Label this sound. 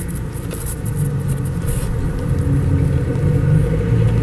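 rumble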